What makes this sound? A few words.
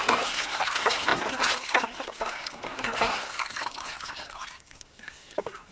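water splashing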